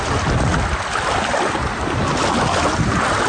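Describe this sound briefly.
Gusty wind buffeting the microphone, in several strong swells, over the wash of river water.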